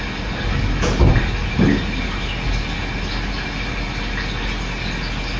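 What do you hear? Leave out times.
Steady room hiss with a faint high whine.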